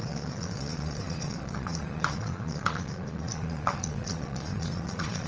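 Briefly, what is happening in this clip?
A few light, irregular ticks and small water dabs as a cat paws at battery-powered robot fish toys swimming in a plastic tub, over a steady low hum.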